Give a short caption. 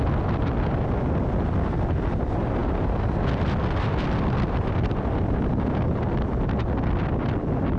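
Motorcycle being ridden: steady wind noise on the microphone, with engine and road noise beneath it.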